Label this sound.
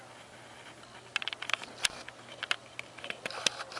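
clicks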